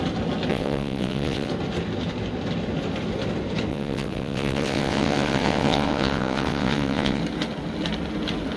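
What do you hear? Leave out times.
00 gauge model train running on its track: a steady electric motor whirr with wheels clicking over the rail joints.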